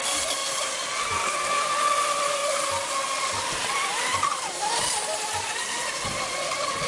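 Several Mono II class RC racing monohull boats running flat out, their motors giving a steady high whine that bends up and down in pitch about four to five seconds in as the boats turn round the buoys.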